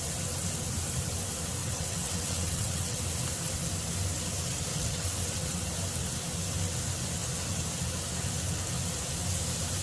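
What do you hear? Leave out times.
Marinated beef strips sizzling in butter and sauce in a hot nonstick frying pan as they are laid in.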